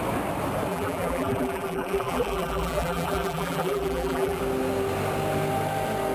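Cars passing close by, their engine and tyre noise over a military brass band of guardsmen playing long held notes that begin about half a second in.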